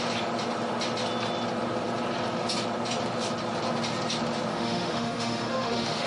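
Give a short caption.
Interior of a Solaris Urbino 18 III Hybrid articulated city bus on the move.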